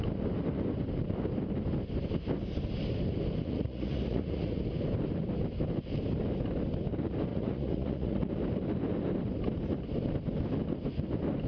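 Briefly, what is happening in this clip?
Strong wind buffeting the microphone on a heeled racing sailboat, a steady low rumble, with water rushing and splashing along the hull under it.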